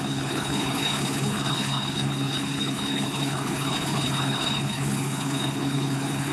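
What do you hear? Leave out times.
Deutz-Fahr 5690 HTS combine harvester running steadily while harvesting and unloading grain through its auger, with a John Deere 6215R tractor running alongside at the same pace. The engines and machinery make a steady hum with a faint high whine over it.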